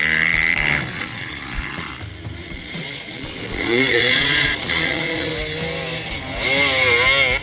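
Motocross bikes revving hard and accelerating away one after another, in three loud surges: near the start, about four seconds in, and about six and a half seconds in. The engine pitch climbs and dips as each one pulls away.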